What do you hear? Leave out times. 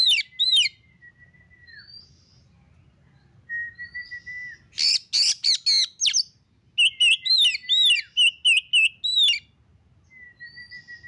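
Oriental magpie-robin singing.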